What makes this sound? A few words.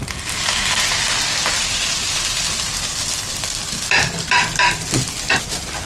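frying food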